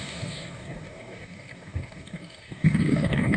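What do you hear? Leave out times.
Scuba diver's breathing heard through the camera housing underwater.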